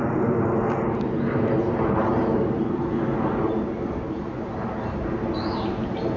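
A steady engine drone made of several layered, even tones, from a passing motor vehicle or aircraft.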